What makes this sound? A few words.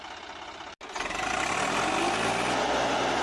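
tractor engine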